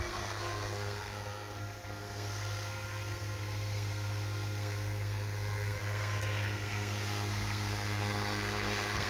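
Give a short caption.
Electric SAB Goblin 380 radio-controlled helicopter flying: a steady rotor hum under a high motor whine.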